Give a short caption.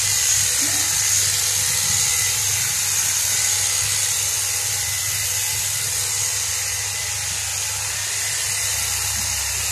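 Makita electric hedge trimmer running steadily with its blades cutting through a hedge, a continuous buzzing hiss without pauses.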